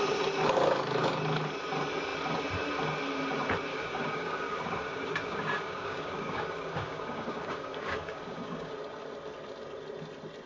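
Vertical milling machine running with a gear cutter in the teeth of a gear blank held in a dividing head, with a few sharp clicks; the sound fades gradually over the last few seconds as the spindle winds down.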